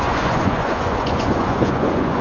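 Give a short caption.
Steady rushing noise of a bicycle being ridden: wind on the microphone and tyres on the path, with small rattles and clicks scattered throughout.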